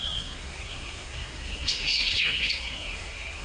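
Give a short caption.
Wild songbirds singing in woodland.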